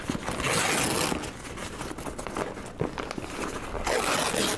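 Brown kraft-paper sleeve around a shipped orchid crinkling as the wrapped plant is handled and lifted, with two louder rustles, one about half a second in and one near the end.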